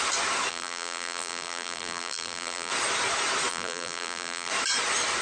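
Spoon or utensil clinking against a bowl a couple of times during a meal, sharp short clinks over a steady low hiss.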